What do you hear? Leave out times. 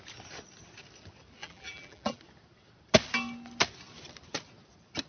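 A hand hoe chopping into dry, stony hillside soil: a dozen or so sharp strikes at irregular intervals, some in quick pairs.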